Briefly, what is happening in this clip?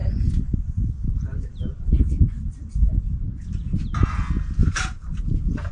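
People's voices over a steady low rumble, with scattered knocks and clicks.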